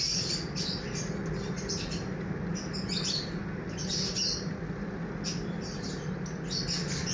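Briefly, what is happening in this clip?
Small birds chirping: many quick, high-pitched chirps in flurries, over a steady low hum.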